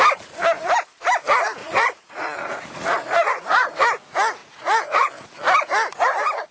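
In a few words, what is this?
dog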